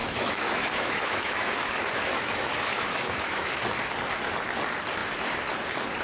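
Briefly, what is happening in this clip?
Audience applauding.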